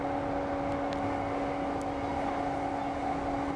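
Interior of a JR East E235-1000 series electric train moving off slowly: a steady electrical hum holding one pitch over a low running rumble.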